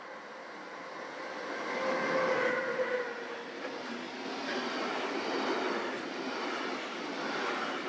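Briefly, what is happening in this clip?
Electric freight train passing close by.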